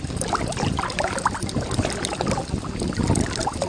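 Moving water: a steady wash of water with small bubbling plinks throughout.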